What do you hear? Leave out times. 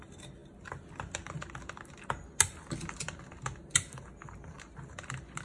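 Wooden chopsticks beating thick batter in a glass mixing bowl: rapid, irregular clicking and tapping against the bowl, with a few sharper, louder taps.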